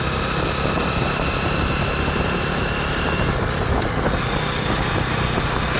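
Motorcycle running steadily on the road, recorded by a helmet-mounted phone, with wind noise over the microphone: a dense, even rumble.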